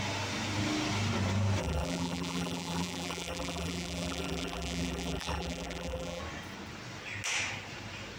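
Two sharp clicks of a light switch about two seconds apart, turning a ceiling panel's LED backlight on and then off, over a steady low hum.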